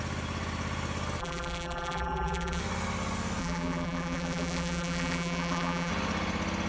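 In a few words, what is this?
lawn mower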